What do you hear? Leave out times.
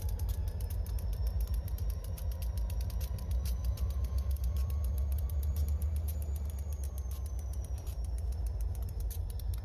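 Diesel freight locomotive running at low speed: a steady low engine rumble with a faint whine that slowly wavers up and down in pitch, and an occasional light knock.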